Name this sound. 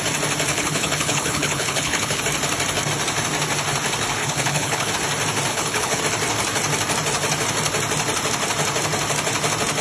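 nail machine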